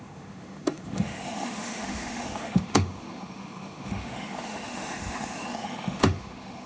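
Bosch front-loading washing machine with water running and sloshing in the drum, a steady rushing that grows louder about half a second in. Four sharp clicks and knocks cut through it as the plastic detergent drawer is handled and pulled open.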